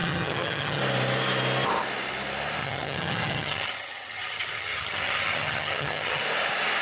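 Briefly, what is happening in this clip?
Land Rover Defender 90 engine revving up and falling back again and again as the truck works through deep snow.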